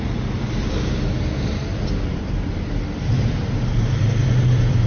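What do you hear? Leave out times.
Street traffic.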